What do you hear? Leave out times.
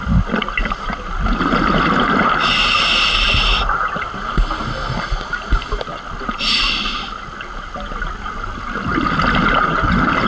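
Scuba regulator breathing underwater.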